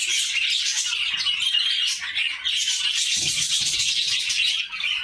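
Budgerigars chirping and squawking in a steady, dense chatter of many short high calls.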